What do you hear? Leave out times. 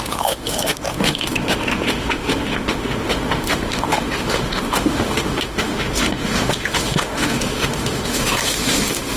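Crisp fried chicken crust being bitten and chewed close to the microphone.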